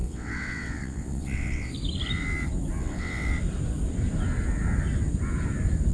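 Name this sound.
bird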